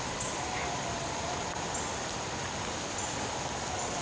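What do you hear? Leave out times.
Hunting hounds baying in the distance on a deer drive: long drawn-out bays, one after another.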